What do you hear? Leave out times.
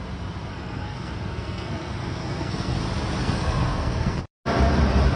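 Steady low rumble of road traffic. After a sudden cut, a louder steady drone with a low hum holding a few steady tones.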